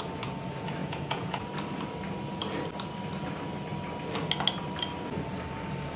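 Kitchen knife cutting through a soft baked cake in a glass dish: faint small clicks of the blade, with a couple of sharper clinks of metal against glass about four and a half seconds in.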